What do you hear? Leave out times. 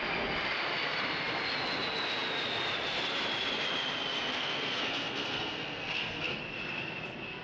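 Boeing B-52H Stratofortress's eight Pratt & Whitney TF33 turbofan engines in a flyover: a steady jet roar with a high whine that falls in pitch as the bomber passes.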